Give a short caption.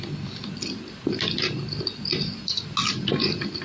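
A person chewing fried fish close to the microphone.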